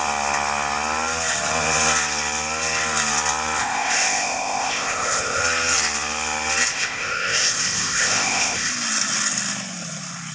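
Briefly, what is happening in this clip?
Backpack brush cutter engine running at high revs while cutting grass and brush, its pitch dipping and recovering with the load.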